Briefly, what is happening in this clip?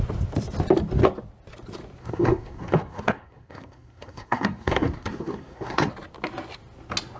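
Plastic radiator fan shroud being worked up and out of a tight fit in the engine bay.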